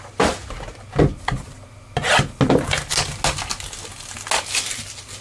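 Cardboard trading-card packaging being handled and opened by hand: a run of short scrapes, rubs and tearing rustles, the sharpest about four seconds in.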